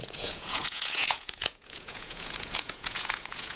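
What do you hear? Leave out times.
Plastic shrink-wrap film crinkling and tearing in irregular bursts as it is peeled off a disc case by hand.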